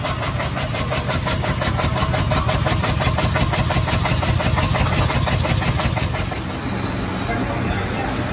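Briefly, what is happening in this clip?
Self-contained air power hammer running and striking red-hot steel on its anvil in a fast, even run of heavy blows over the constant hum of the machine's motor.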